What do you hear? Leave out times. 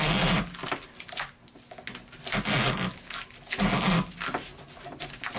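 Tensioned spiking string being pulled and wrapped around a large paper cylinder firework shell as the shell is turned on conveyor rollers.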